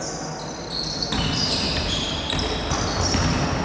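Basketball shoes squeaking on a gym floor as players move, many short high squeaks that come thicker from about a second in.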